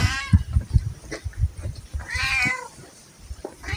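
A cat meowing faintly three times: a short call at the start, a longer meow that rises and falls about two seconds in, and another short one near the end.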